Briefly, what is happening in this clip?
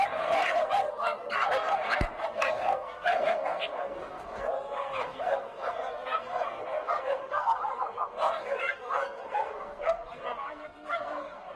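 A large pack of dogs barking and yipping at once, many barks overlapping without a break. The dogs have just been let out of their pen.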